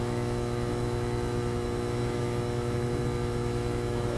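Steady electrical mains hum, a low even hum with a stack of overtones and no change.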